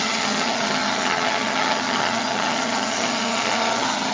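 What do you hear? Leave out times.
Duramax V8 turbodiesel in a Chevrolet pickup at full throttle, pulling a weight-transfer sled.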